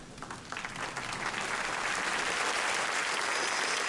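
Large audience applauding, the clapping swelling over the first couple of seconds and then holding steady.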